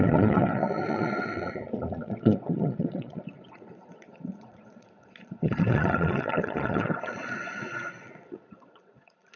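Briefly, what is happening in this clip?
Scuba regulator breathing underwater.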